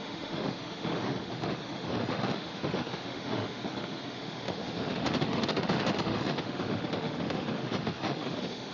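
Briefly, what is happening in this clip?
Gyrocopter in flight: engine and propeller running steadily under heavy wind buffeting on the microphone.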